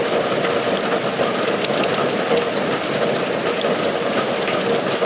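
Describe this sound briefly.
Heavy rain falling steadily on a window and its wooden sill: an even wash of rain with many small drop ticks.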